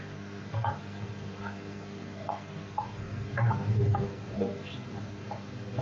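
Scattered light clicks and taps from laptop keyboards and mice, a few of them sharper, over a steady low hum.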